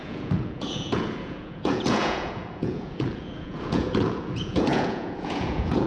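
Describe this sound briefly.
Squash rally.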